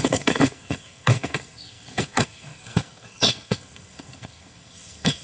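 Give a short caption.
Plastic cabin filter cover of a Kia Cerato/Forte K3 being pushed back into its housing behind the glovebox.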